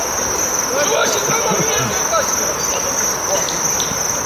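Steady high-pitched trill of crickets or similar insects. About a second in, faint distant shouts and calls from people on the football pitch cut across it.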